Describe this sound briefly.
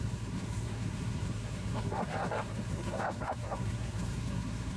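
1954 Chevrolet 3100 pickup's inline-six engine idling steadily.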